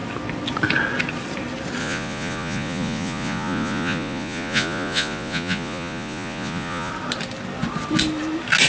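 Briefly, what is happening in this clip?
Light clicks and taps of a small screwdriver and carbon brushes being fitted into the brush holders of a Makita HR2811FT rotary hammer's motor housing.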